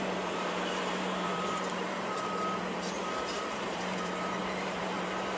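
A vehicle's backup alarm beeps about once a second, each beep a single steady tone, over a steady low hum and general construction-site noise.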